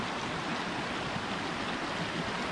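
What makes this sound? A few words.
stream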